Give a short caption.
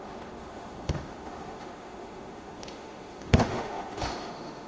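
A football being kicked and struck on an artificial-turf pitch.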